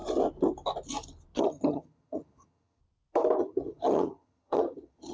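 Lumps of hardwood charcoal knocking and clacking against each other and on brick as they are picked up and set down by hand, a run of irregular knocks.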